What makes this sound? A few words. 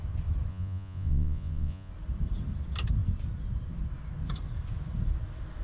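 background rumble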